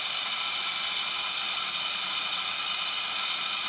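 Fishon Spooler Pro's variable-speed electric motor running steadily as it strips old fishing line off a baitcaster spool, a constant whir with a high whine.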